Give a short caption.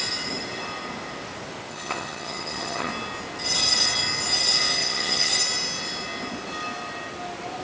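Small altar bells ringing in three bursts of bright, high ringing.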